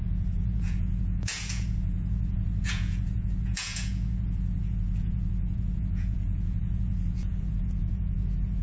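Spark ignitor on a homemade two-burner LPG stove clicking as its gas burners are lit: a series of sharp clicks, two of them louder snaps, over a steady low hum.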